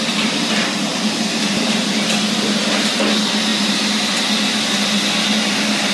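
Neato robot vacuum running across a tiled floor: a steady motor hum with a low tone over an even hiss. A single short knock about two and a half seconds in.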